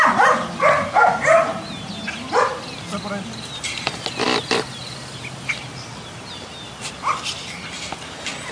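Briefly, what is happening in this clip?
Young Belgian Malinois barking in short, scattered bursts.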